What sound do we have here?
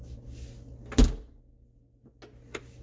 Sound effects > Objects / House appliances
DOORAppl-Samsung Galaxy Smartphone, CU Freezer, Large, Open, Close Nicholas Judy TDC
A large indoor freezer door opening and closing.
close, large, freezer, foley, indoor, open